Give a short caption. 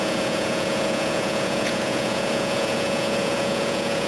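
Tracked asphalt paver's engine running steadily under a constant whine.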